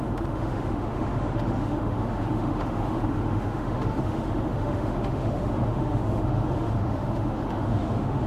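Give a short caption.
Steady engine hum and road noise heard from inside a vehicle's cabin while it cruises at highway speed.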